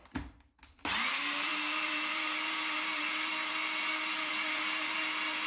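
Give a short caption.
Personal blender blitzing roasted vegetables into gravy.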